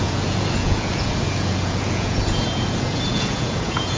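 Steady wind blowing outdoors, rustling through grass and leaves and rumbling on the microphone. A few faint high notes come through near the end.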